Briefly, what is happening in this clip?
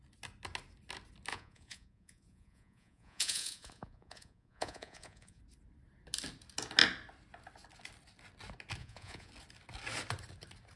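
Small screwdriver clicking and scraping on the laptop's battery screws as they are backed out, with irregular light clicks and taps of metal on plastic.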